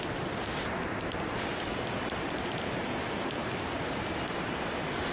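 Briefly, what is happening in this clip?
Steady wash of surf breaking along an open beach, with scattered faint ticks.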